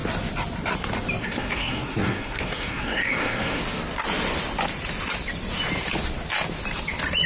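Footsteps of rubber clogs scuffing and tapping on concrete steps and paving, a sharp tap every second or so, with a few faint short high chirps in between.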